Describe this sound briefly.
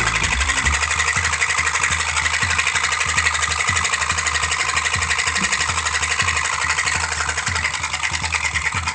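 Homemade hot-air Stirling engine running fast with a rapid, even mechanical clatter from its pistons and flywheel.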